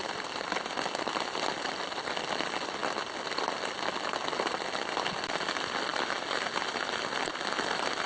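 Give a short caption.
Steady rain pattering on a tarp overhead: a dense hiss of drops with frequent single, sharper drop hits.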